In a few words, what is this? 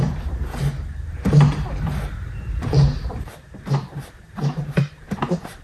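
breathing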